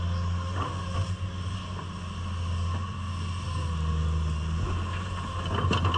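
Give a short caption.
Komatsu PC210 hydraulic excavator's diesel engine running steadily under varying load, with a thin steady whine and scattered knocks and rattles from the machine at work.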